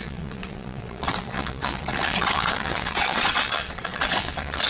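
Hard plastic toy pieces clicking and clattering as they are handled and rummaged through, a rapid, irregular run of light taps that picks up about a second in.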